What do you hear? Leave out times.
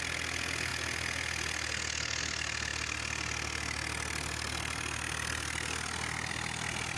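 Fiat 480 tractor's diesel engine running steadily, driving a wheat thresher, with the thresher's continuous running noise over the engine.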